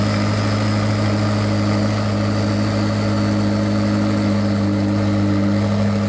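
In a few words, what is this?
car engine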